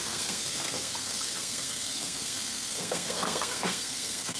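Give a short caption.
Steady low hiss with a few soft knocks and rustles from things being handled in the kitchen.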